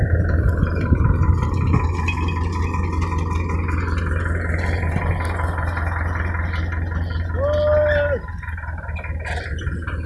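Tractor engine running steadily as it drives a tractor-mounted reaper cutting coriander. About seven and a half seconds in there is a short steady tone, and then the low engine hum drops away and quietens.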